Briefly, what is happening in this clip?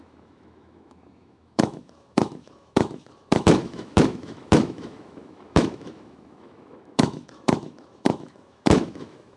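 500-gram fireworks cake firing its shells, each breaking overhead with a sharp, loud bang.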